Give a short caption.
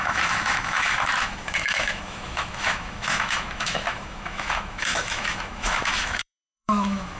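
Scattered light clicks and rustles of food being handled and set onto a plastic plate: fries and mixed vegetables going down beside a fried burger patty.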